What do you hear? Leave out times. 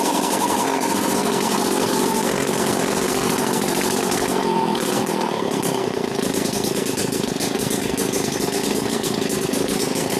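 Early Tecumseh small two-stroke engine running on the bench, just after catching on the pull rope, its speed rising and falling several times.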